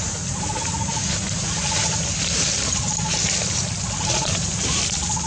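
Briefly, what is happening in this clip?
Outdoor ambience.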